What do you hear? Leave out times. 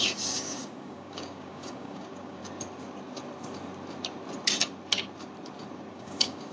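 Eating by hand from a plate of snail curry and rice: scattered sharp clicks and taps as snail shells knock against each other and the plate, with mouth noises of chewing, over a steady low hum.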